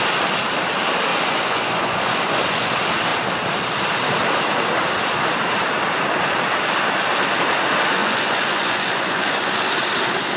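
Burning fuse on a pound of black powder, hissing steadily and spitting sparks as it burns down, with small crackles.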